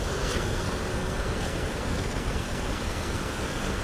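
Motorcycles running at cruising speed, a steady engine drone under heavy wind rushing over the microphone, with a few brief swells.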